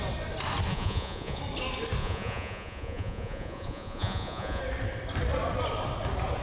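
Basketball game on a hardwood gym floor: the ball bouncing, sneakers squeaking in short high chirps, and players' indistinct voices, all echoing in the large hall.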